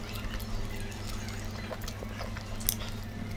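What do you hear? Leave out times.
A person chewing and eating food, with many small clicks and smacks scattered throughout, over a steady low hum.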